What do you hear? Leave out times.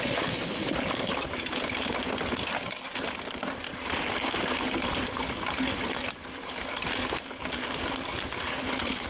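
Mountain bike riding over rocky dirt singletrack: tyres crunching over gravel and loose stones, with constant rattling and knocking from the bike as it jolts over the rocks.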